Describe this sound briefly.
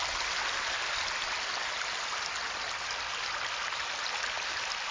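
Steady rush of running water, an even hiss without breaks.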